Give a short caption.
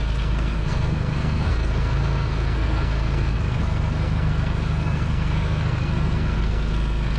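Boat engine running steadily at low speed while under way.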